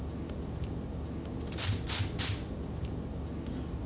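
Three short scraping strokes in quick succession about halfway through, from hand work on a bow at a rehairing bench, over a low steady room hum.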